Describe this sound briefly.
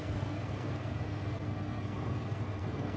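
Kitchen range hood fan running with a steady low hum over a wok of fish broth bubbling on the stove.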